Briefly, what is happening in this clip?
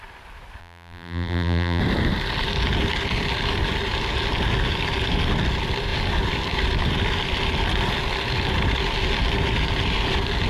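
Mountain bike riding on a gravel trail: tyres rumbling and crackling over the loose stone.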